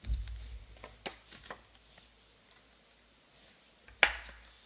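Trading cards being handled on a tabletop: a soft bump about a quarter second in, a few light ticks, and a short, sharper card rustle about four seconds in.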